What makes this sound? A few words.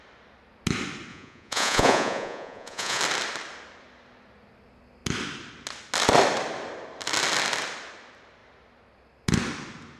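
firework cake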